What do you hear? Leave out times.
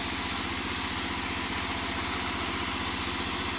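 Large vertical band saw running steadily while ripping a teak board.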